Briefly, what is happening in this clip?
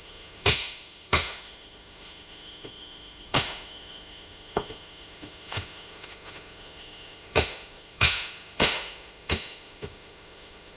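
Sharp chopping strikes on wood.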